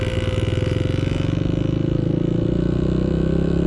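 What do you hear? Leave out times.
Small dirt-bike engine running steadily at riding speed, heard close up.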